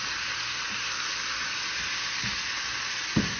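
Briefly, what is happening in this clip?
Cod pieces and chopped onions and peppers frying in a nonstick pan, a steady sizzle throughout.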